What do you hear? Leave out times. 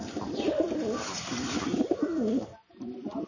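Domestic pigeons cooing over and over in low, wavering tones, with two short breaks.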